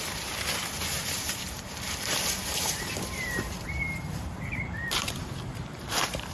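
Cut reed stalks and their dry leaves rustling and scraping as they are handled and gathered into a bundle, with one sharp snap about halfway through. A few faint, short bird chirps come in the middle.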